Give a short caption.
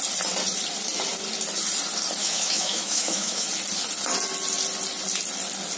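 Hot oil sizzling steadily as soya-chunk fritters deep-fry in a steel wok.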